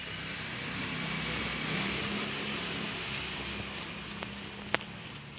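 A passing motor vehicle's engine hum, swelling to a peak about two seconds in and fading away, with two light clicks near the end.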